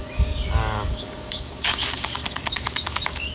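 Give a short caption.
Hands scrubbing a wet dog's shampooed coat during a bath: a run of quick, even rubbing strokes.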